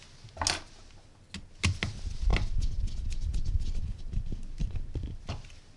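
Handling noise as a wire is fitted into the screw-terminal input of a small DC-DC buck-boost converter module: a few sharp clicks and taps, with a low, uneven rumble through the middle.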